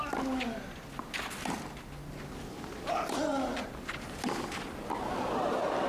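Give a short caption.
A long tennis rally on a clay court.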